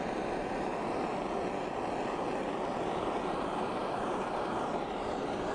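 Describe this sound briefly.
Butane torch flame hissing steadily as it heats a silver ring and paste solder until the solder flows.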